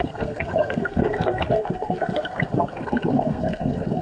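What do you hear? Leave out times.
Scuba regulator exhaust heard underwater.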